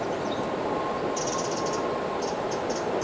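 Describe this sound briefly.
Outdoor woodland ambience.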